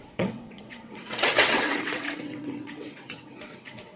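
Small eating sounds at a table: a knock about half a second in, light clicks, and a brief scraping, rustling sound about one and a half seconds in, as a spoon scoops mango flesh and a drink is sipped.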